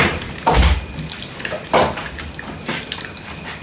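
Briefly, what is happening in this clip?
Hands mixing raw chicken pieces in a wet yogurt-and-spice marinade in a stainless steel bowl: scattered wet squelches and slaps.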